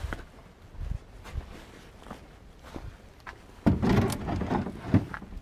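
Rummaging among discarded wooden chairs: scattered knocks and bumps of wood, then a louder burst of clattering about three and a half seconds in as things are shifted.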